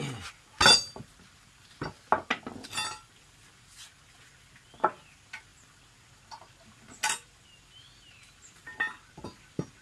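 Hand tools striking and working a bent nail in an old wooden plank to straighten it: irregular sharp metallic clinks and knocks, the loudest about a second in and about seven seconds in.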